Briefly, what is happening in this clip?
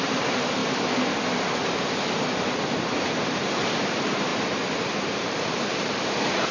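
Ocean surf breaking and washing in, a steady rushing noise.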